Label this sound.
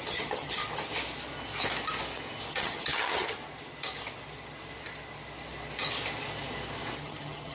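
spatula and pan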